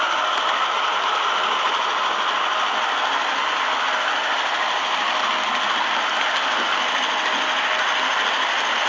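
Model train running steadily along the track, its motor and wheels making a continuous whirring, rattling noise heard close up from a camera riding on the train.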